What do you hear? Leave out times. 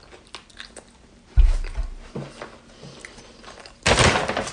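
A person chewing a mouthful of salmon cake sandwich close to the microphone, with soft mouth clicks.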